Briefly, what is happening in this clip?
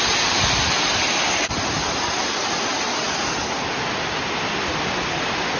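Waterfall close up: a loud, steady rush of falling water crashing onto rock.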